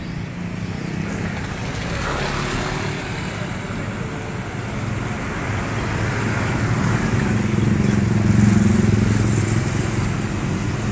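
Motorcycle traffic on a street: small engines running steadily, growing louder about seven and a half to eight and a half seconds in as one passes close.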